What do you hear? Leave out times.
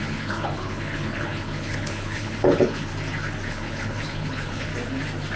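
Steady sizzle of a pork leg deep-frying in hot oil.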